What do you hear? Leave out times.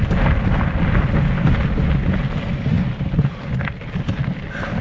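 Mountain bike climbing a dry, rocky dirt trail, heard through an action camera: a steady low rumble of wind and bike-borne handling noise, with tyres crunching over grit and small stones and scattered light clicks and knocks.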